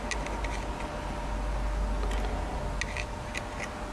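Light, irregular metallic clicks and ticks of a hooked steel pick probing inside a BMW motorcycle's ignition trigger housing, feeling for a loose bob weight spring. There are about a dozen small taps, the sharpest about three seconds in.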